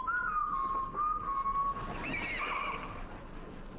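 Whistling: one thin wavering tone of about two seconds, followed by a short higher warble.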